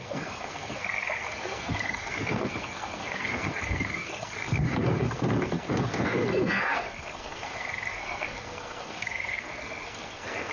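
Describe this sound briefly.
Frogs croaking at night.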